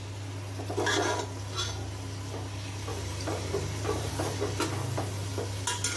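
Metal spoon stirring onions, tomatoes and ginger-garlic paste in a steel pot, scraping the bottom with occasional clinks against the side, over the light sizzle of the mixture frying in oil. A steady low hum runs underneath.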